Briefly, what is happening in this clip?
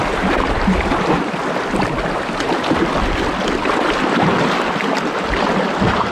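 Small waves lapping and splashing against shoreline rocks.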